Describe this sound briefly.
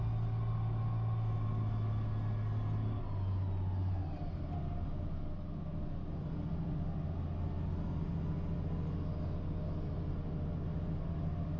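Caterpillar 938G wheel loader's diesel engine running steadily while it plows snow, heard from the cab.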